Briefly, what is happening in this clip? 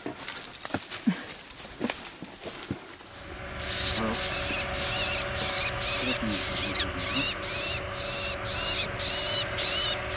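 Crackling and rustling of footsteps through dry grass and brush.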